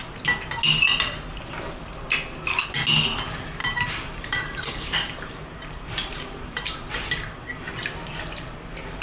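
Metal forks and spoons clinking and scraping against ceramic plates as people eat, in irregular light clinks, a few louder near the start.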